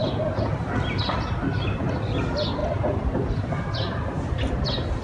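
Small birds chirping in short, high calls, about two a second with a brief pause midway, over a steady outdoor background rush.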